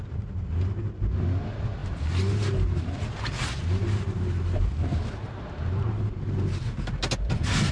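Honda SUV's engine revving up and down over and over as its tyres spin in deep snow, the all-wheel drive slipping and the vehicle stuck. A short burst of noise about seven seconds in.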